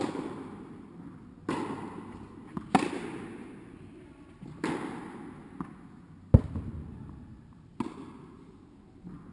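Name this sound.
tennis ball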